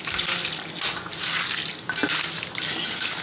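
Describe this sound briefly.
A hand squishing and mixing chicken pieces through a wet yogurt-and-spice marinade in a steel plate, a soft irregular squelching.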